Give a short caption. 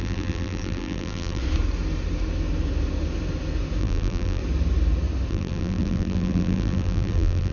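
Low, steady engine and road rumble of a vehicle pulling away from near standstill and picking up speed, heard from inside the vehicle.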